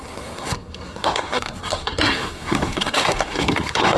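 A sealed cardboard box of trading card packs being torn open by hand: irregular crinkles, rips and rustles of the wrapper and cardboard, starting about a second in.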